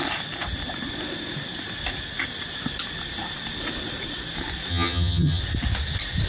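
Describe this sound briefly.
Close chewing and lip-smacking of someone eating ripe yellow mango, coming in short sharp bursts, over a steady high-pitched insect chorus.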